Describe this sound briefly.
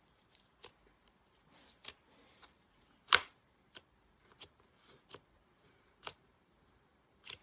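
Thick glossy slime pressed and poked by fingers in a plastic tub, giving about a dozen scattered sharp clicks and pops.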